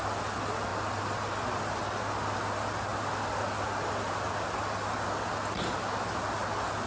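Steady hiss of rain over a low hum, broken once about five seconds in by a single sharp crack as a Mizuno MP-33 forged blade iron strikes a golf ball off a range mat.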